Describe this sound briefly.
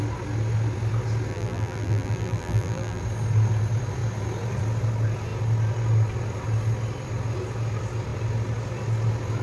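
A steady low hum with a faint hiss underneath, unchanging throughout.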